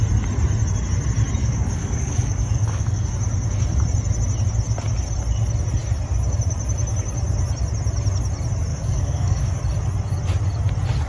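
A steady low rumble, with a continuous high-pitched, pulsing chorus of insects such as crickets running over it. A few faint clicks come near the end.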